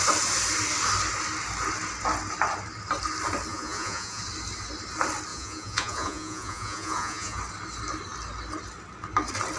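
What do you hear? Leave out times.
A spatula stirring rice through a sizzling masala in a pressure cooker, scraping and clinking against the pot at irregular moments.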